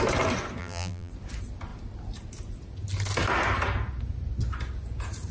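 Rustling and scraping of bundled power-supply cables being handled and pulled, with a louder scrape a little past the middle and a few small clicks near the end.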